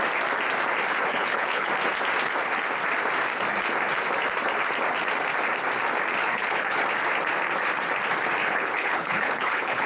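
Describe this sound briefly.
A small standing crowd applauding: near quiet, one early clap.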